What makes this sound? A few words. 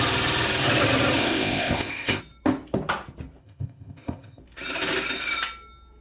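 vacuum, drill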